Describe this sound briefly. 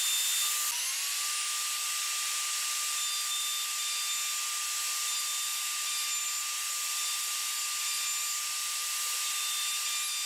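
Overhead router spindle running with a steady high whine while a 12 mm bit mills a slot into a curved wooden piece.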